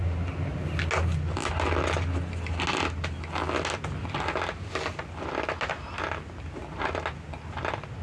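Raw cornstarch being bitten and chewed, a run of crisp crunches about one or two a second, the sharpest about a second in, over a steady low hum.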